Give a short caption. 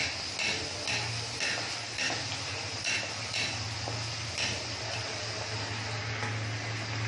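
A ragi vada deep-frying in a kadhai of oil, sizzling steadily.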